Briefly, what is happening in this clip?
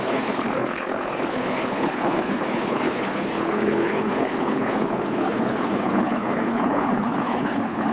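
Several dirt-track street stock cars racing together, their engines running hard in one continuous drone, with pitch rising and falling as the cars pass and go through the turns.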